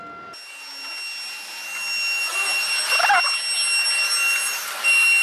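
A steady high-pitched mechanical whine over a hiss, growing louder, with a short wavering squeak about three seconds in.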